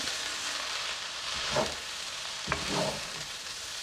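Rice noodles sizzling in a pot as they are tossed and stirred with a wooden spoon, with a steady hiss and a couple of louder strokes of the spoon about halfway through.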